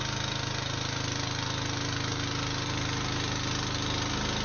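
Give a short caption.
Gas snowblower engine and auger running under load as it throws deep snow, sped up many times over so it sounds like a dentist's drill.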